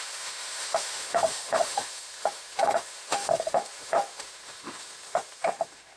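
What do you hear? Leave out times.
Locusts frying in a pan, stirred with a metal utensil: repeated sharp scrapes and clicks of the utensil on the pan over a hiss of sizzling.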